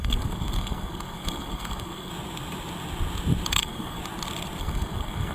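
Green tank engine made up as Percy the Small Engine running slowly past, a low steady rumble, with one sharp click about four seconds in.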